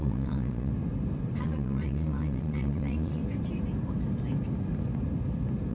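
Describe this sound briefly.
Airbus A320 jet engines and the aircraft rolling on the ground, heard from inside the passenger cabin: a loud, steady low rumble that holds the same level throughout.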